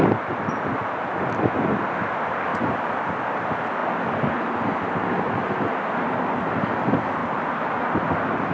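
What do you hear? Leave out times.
Steady rush of distant freeway traffic from the valley below.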